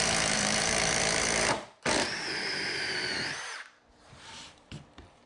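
Milwaukee M18 Fuel impact driver driving a 1/2-inch spade bit through a 4x4 at full speed; the loud run cuts off suddenly about one and a half seconds in as the bit breaks through. After a short pause it runs again, quieter, for about a second and a half as the bit is backed out of the hole, its whine rising just before it stops.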